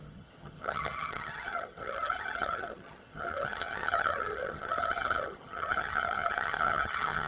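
Fishing reel being cranked while a walleye is reeled in on a jigging rod: a wavering gear whine that rises and falls with each turn of the handle, in several runs of one to two seconds with short pauses between.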